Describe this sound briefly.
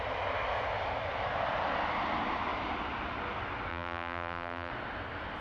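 Boeing 787-9 Dreamliner's jet engines running as it touches down and rolls out on a wet runway.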